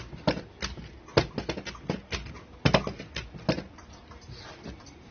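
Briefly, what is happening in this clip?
1/25-scale 1975 Cutlass model car being test-hopped.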